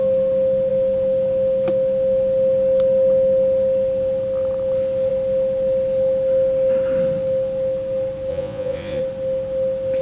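A singing bowl ringing one steady, nearly pure tone. About halfway through it begins to waver slowly in loudness as it starts to fade.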